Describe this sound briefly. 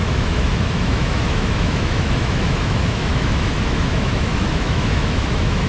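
Mountain river flowing over low rapids: a steady rushing of water.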